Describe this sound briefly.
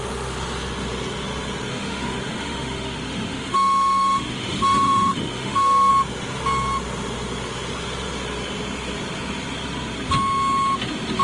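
Bobcat skid-steer loader's engine running steadily at work.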